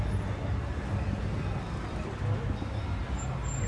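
Street traffic noise: a steady low rumble of vehicles on the road, with voices of people close by.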